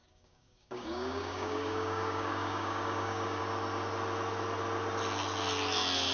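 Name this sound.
pressure washer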